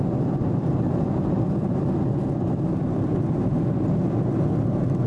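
Airliner cabin noise in flight: the steady, even rush of the jet engines and airflow heard inside the passenger cabin, heavy in the low end.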